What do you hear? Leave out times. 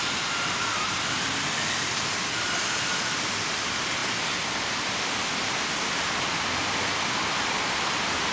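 Steady city street ambience.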